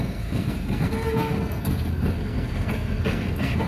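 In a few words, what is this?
train horn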